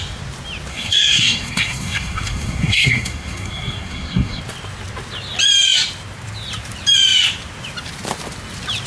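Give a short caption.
Chickens calling as they feed: about eight loud, short, high calls spread through, over a constant run of soft, quick high chirps and clucks.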